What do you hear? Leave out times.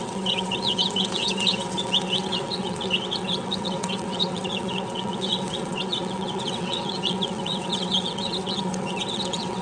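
A brood of six-day-old chicks peeping constantly in a dense chorus of short high chirps, over a steady low hum.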